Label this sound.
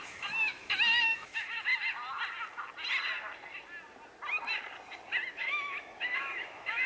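coyote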